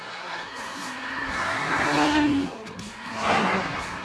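BMW X4 M Competition's inline-six accelerating toward and past, its engine note rising and growing louder until about two and a half seconds in, then dropping in pitch as the car goes by, with a rush of tyre and wind noise just after.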